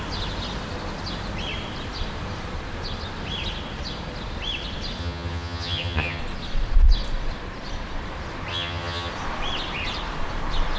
Al. Papanastasiou, Keratsini, Greece - Morning Bird singing
Recorded with Zoom H4N Pro
7 May 2020, ~21:00